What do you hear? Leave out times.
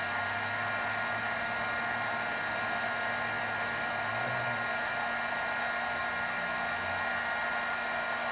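Electric heat gun running steadily, a rush of blown air with a steady whine.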